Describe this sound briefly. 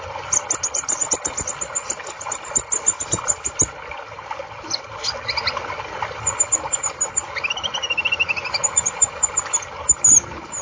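Copper-throated sunbird (kolibri ninja) singing in bursts of rapid, high-pitched trills and short chirps.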